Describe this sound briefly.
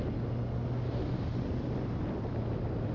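Vehicle engine running steadily under way, a constant low drone, with heavy wind buffeting the microphone.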